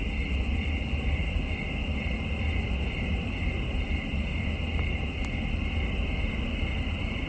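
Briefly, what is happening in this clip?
Night chorus of crickets and other insects: a steady, shrill, pulsing trill, with a fainter higher hiss above it and a low steady rumble underneath.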